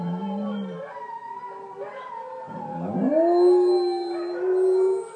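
A chorus of howling. About two and a half seconds in, a Spanish Podenco joins with one long howl that rises in pitch, then holds steady as the loudest sound, and stops shortly before the end.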